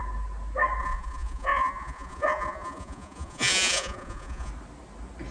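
A dog barking faintly: four short barks a little under a second apart. A brief breathy rush of noise follows just under four seconds in.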